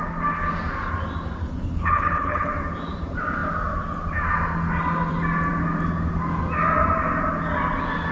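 A pack of hounds baying while running a deer, several dogs calling in long, overlapping bawls about once a second.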